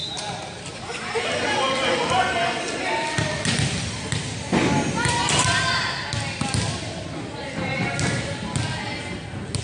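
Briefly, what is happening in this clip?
Volleyball match in a reverberant school gym: spectators and players calling out.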